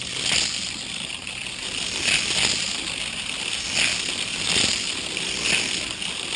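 Hot Wheels Total Control Racing toy cars running on the plastic track: a hissing whir from their small electric motors and wheels, swelling every second or so as cars pass close by.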